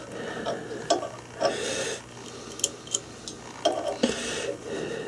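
Irregular small clicks and short scrapes of hands turning and adjusting a metal jaw chuck on a lathe, with a few of them a little louder about three and a half seconds in.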